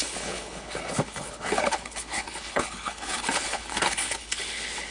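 Cardboard trading-card deck box being handled and opened: a few light taps and soft scrapes of cardboard as the inner tray is slid out of its sleeve.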